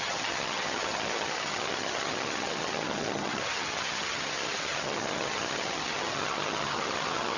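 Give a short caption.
Freefall wind rushing over a helmet-mounted camera's microphone: a loud, steady rush of noise with no let-up.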